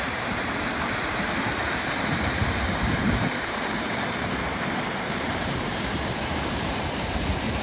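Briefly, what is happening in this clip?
Rifle Falls waterfall pouring: a steady rush of falling water.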